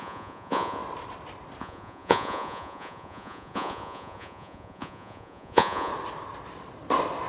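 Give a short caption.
A tennis rally.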